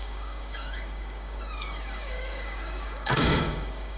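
A single loud thud about three seconds in, dying away quickly, after a few faint high chirping glides.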